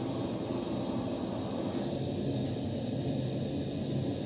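Steady, even rushing noise of workshop machinery running, with no hammer blows in it.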